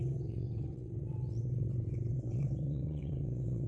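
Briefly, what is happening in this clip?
Scattered short, high animal chirps, some rising in pitch, over a steady low hum.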